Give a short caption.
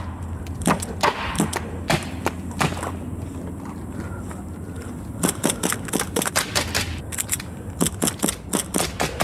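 A handgun fired in quick strings of shots.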